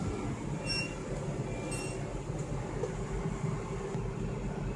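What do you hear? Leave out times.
Case IH Magnum 7140's six-cylinder turbo diesel engine running steadily while the tractor pulls a loaded bale trailer, heard from inside the cab as a deep drone that swells and eases a little.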